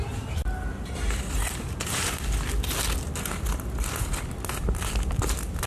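Charcoal embers being stirred with a metal poker or tongs: irregular crackling and small clinks of coals shifting, denser from about one and a half seconds in.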